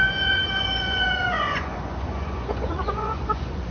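A rooster crowing: the long held final note of the crow, dropping off about two seconds in, followed around three seconds in by a few short clucks.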